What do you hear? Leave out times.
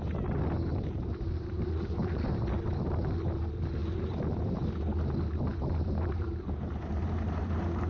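Heavy wind buffeting an action camera's microphone on the hull of a Hobie 16 catamaran sailing fast, over a steady rush of water and spray along the hull.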